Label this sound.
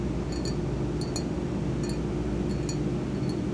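fingernail tapping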